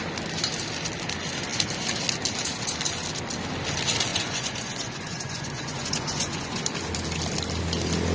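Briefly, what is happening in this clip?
Two young dogs eating from a steel bowl.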